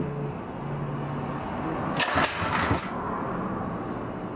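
Small 99cc single-cylinder engine being pull-started on HHO and hexane with no air intake, firing three sharp bangs a little over two seconds in. The bangs are expected because the engine is not timed for HHO.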